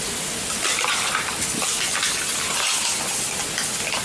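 Hands handling a coiled USB cable and its small cardboard box and packaging: an irregular crinkling rustle with many small clicks and crackles.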